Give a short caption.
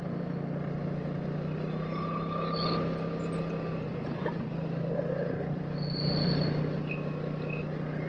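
2007 Vespa LXV 150 scooter's 150cc single-cylinder four-stroke engine running steadily at low road speed, heard from the rider's seat, with tyre and wind noise.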